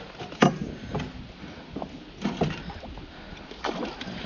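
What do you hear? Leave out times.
A hooked muskie splashing at the surface beside an inflatable raft, over a low wind rumble on the microphone. A few short, sharp splashes stand out.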